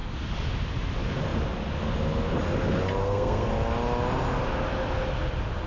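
Street traffic with a steady low rumble. About one and a half seconds in, a nearby motor vehicle's engine accelerates, its pitch rising for a couple of seconds, then holding before it fades.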